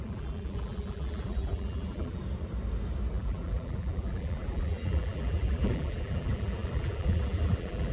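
Hyundai Venue turbo petrol engine idling roughly and misfiring, with an uneven, shaky low rumble. The misfire is traced to weak spark from the spark plugs of cylinders one and two.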